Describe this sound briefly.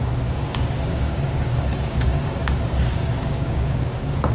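Scattered small, sharp clicks and ticks of hand tools against smartphone parts during a repair, about eight in all, over a steady low hum.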